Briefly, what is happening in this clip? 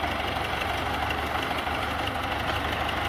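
Wheeled tractor's diesel engine running as the front-loader tractor drives away along a sandy dirt track.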